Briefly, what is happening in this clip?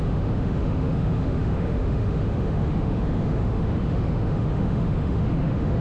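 Honda NT1100's parallel-twin engine running at highway speed under heavy wind rush.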